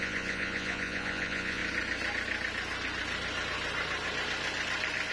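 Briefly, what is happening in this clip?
A sawmill engine running steadily with a fast knocking beat.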